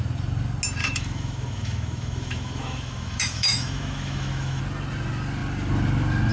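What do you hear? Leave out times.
Light metallic clicks and clinks from a metal lathe's cross-slide handles and steel swarf being worked by hand.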